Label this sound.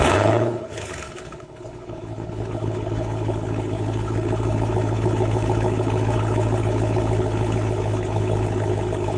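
car exhaust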